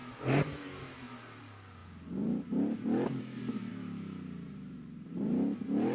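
Ford F-150's 5.0L Coyote V8 idling and blipped with quick throttle revs: two short blips on the stock exhaust at the start, then a steady idle with two pairs of revs about three seconds apart through a Magnaflow Street Series dual cat-back exhaust with middle side exit. The Magnaflow tone is rather mild, with no resonator, just a larger suitcase-type muffler.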